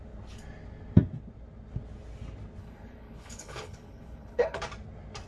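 Kitchen knocks and clatter as a frying pan is handled on an electric coil stove: one sharp knock about half a second in, then a few shorter rattles and clinks of the pan and utensils a few seconds later.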